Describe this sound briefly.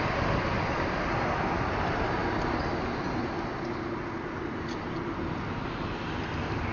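Steady road and wind noise inside a moving car.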